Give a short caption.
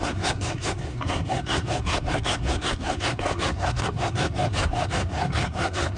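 Steady rain falling.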